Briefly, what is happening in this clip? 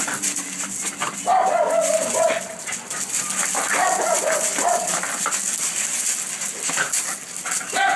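Shiba Inu dogs giving short, high-pitched cries several times as they crowd around a person, some of the cries falling in pitch.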